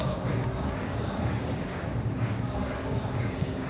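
A voice rapidly repeating a short chant over the murmur of a crowd, typical of a kabaddi raider's continuous "kabaddi, kabaddi" cant during a raid.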